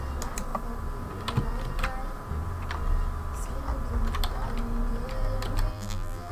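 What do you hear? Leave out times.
Computer keyboard keys clicking in short irregular bursts, as used for software shortcuts, over a low steady hum.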